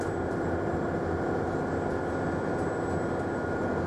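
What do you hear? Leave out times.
Dennis Trident double-decker bus's diesel engine running hard under acceleration, heard from inside the lower deck. Its pitch drops and climbs again several times as it changes gear, with a thin high whine above.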